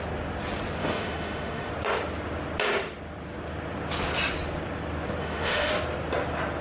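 Flat-pack cabinet panels being lifted, shifted and set down on cardboard: two sharp knocks a little past one and a half and two and a half seconds in, the second the loudest, then a few lighter clatters.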